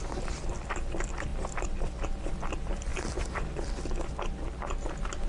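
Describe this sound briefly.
Close-miked chewing and biting of fried chicken: a continuous run of crunching and small mouth clicks, with a few sharper crunches as bites are taken.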